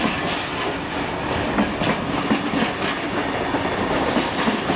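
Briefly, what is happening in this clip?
Steam locomotive 3801, a NSWGR C38-class streamlined Pacific, approaching and passing with its train of heritage carriages, the rumble growing steadily louder.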